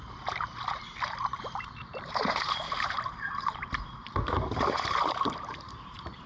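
Small largemouth bass splashing at the water's surface as it is pulled up and lifted out on the line, with two louder bursts of splashing about two and a half and four and a half seconds in.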